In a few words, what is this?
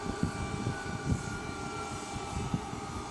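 jet engine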